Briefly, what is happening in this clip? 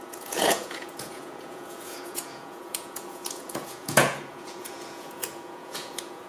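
Hands handling cardstock and strips of adhesive tape: paper rustling, sliding and tapping on a craft mat in short scattered bursts.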